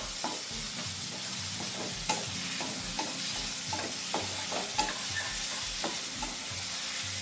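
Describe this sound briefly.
A spatula stirring and scraping sabudana khichdi around a kadai.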